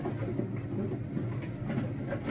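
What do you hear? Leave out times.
Sliced onions sizzling in a non-stick wok as a wooden spatula stirs them, with a little sugar added and no water so the onions caramelize.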